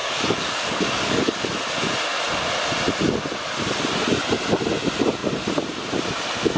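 Volcanic fumarole venting steam from a sulphur-crusted vent with a steady hiss, with gusts of wind buffeting the microphone underneath.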